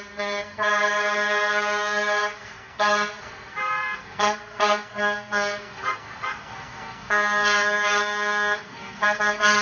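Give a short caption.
Tow trucks' air horns blasting as the trucks pass, in long held blasts and quick runs of short toots. Between the horn bursts, the trucks' diesel engines rumble as they roll by.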